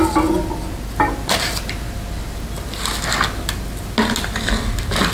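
Hands handling a potted fern: a ceramic pot knocking and scraping in a plastic tray, with crackly rustles, in four short bursts and a brief ring at the first one.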